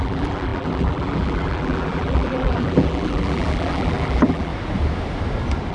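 Wind rumbling on the microphone over the steady wash of ocean surf, with two brief knocks, the louder about four seconds in.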